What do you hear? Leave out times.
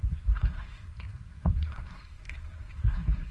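Kayak paddle strokes.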